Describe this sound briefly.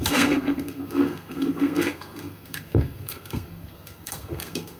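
Small plastic wire connectors being pushed into sockets on a 3D printer print head, with irregular light clicks and taps and some handling rustle.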